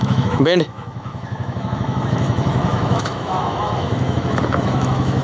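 A motor vehicle's engine running steadily nearby, a low hum that slowly grows louder over several seconds.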